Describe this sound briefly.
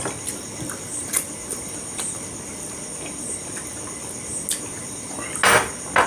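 Table-side eating sounds: soft ticks of hands working rice on plates, with a few sharp clinks of glass and ceramic dishes.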